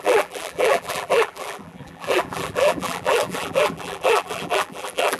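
Hand saw cutting through a wooden plank in regular back-and-forth strokes, about two a second, with a short pause about two seconds in. The sawing stops shortly before the end.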